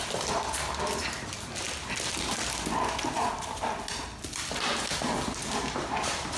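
Great Danes' claws clicking and scrabbling irregularly on a tile floor as an adult and a puppy tug and pull at a toy.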